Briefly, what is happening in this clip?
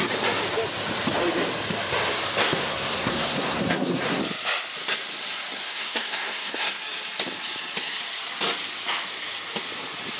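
Chinese-built JS-class 2-8-2 steam locomotive working steam as it moves its train off, with a loud, steady hiss and sharp exhaust chuffs.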